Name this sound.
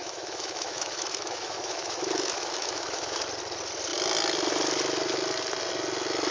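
quad bike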